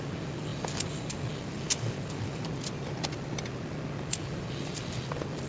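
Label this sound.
welder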